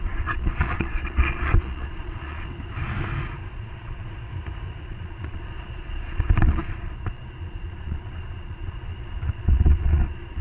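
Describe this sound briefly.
Wind buffeting an action camera's microphone in flight under a paraglider.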